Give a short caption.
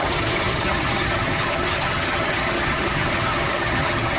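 Onion and garlic paste sizzling as it fries in hot olive oil and ghee in a steel wok, stirred with a metal spatula.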